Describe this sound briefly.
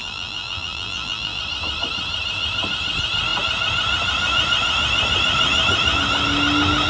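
Two coupled Class 350 Desiro electric multiple units pulling away and passing close by. Their traction whine rises in pitch as they gather speed, under a growing rumble of wheels on the rails as the coaches go past.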